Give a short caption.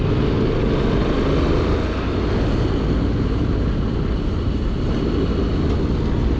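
Motorcycle engine running on the move, likely a Honda X-ADV 750 parallel twin.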